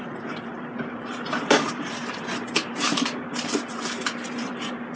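Plastic wrapping and cardboard rustling and crinkling in short, irregular bursts as parts are pulled out of a box.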